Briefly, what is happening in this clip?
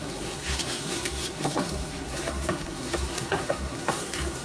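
Raw seasoned chicken wings squelching faintly as gloved hands rub and turn them in a glass baking dish to coat them in the marinade, with scattered soft clicks.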